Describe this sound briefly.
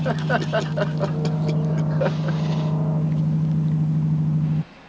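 Steady low engine drone of a vehicle.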